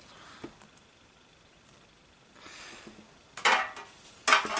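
Pokémon trading cards handled in the hands: a few light clicks, then two louder scrapes of cards sliding against one another about three and a half and four and a half seconds in.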